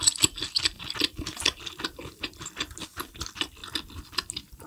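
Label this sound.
chewing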